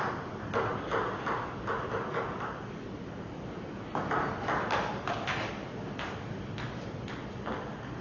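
Table tennis ball clicking off paddles and the table in quick rallies: a fast run of ticks for about three and a half seconds, a short pause, then another run from about four seconds in that stops well before the end.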